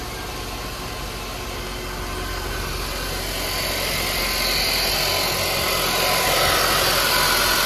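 Mercedes-Benz E250 Coupe's engine idling steadily, growing a little louder about halfway through as the open engine bay comes close.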